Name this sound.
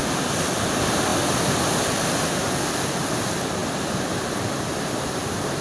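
ocean surf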